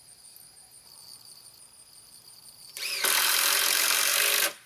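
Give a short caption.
Cordless drill run in five short bursts into a plywood panel, each one spinning up in pitch.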